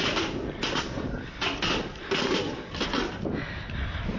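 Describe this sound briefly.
Mountain bike rolling fast over paving slabs, heard from a camera on the rider: a steady tyre-and-wind rumble.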